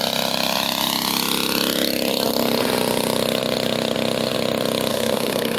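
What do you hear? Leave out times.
Nitro glow engine of a large RC plane running at low throttle on its landing approach.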